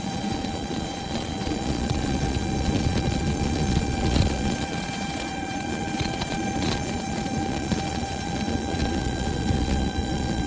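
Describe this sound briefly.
An Embraer jet's auxiliary power unit (APU) running nearby: a steady whine of several high, unchanging tones.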